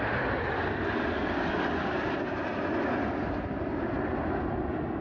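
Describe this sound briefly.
Nine Red Arrows BAE Hawk T1 jets, each with a Rolls-Royce Turbomeca Adour turbofan, flying overhead in close formation: a loud, continuous jet rush.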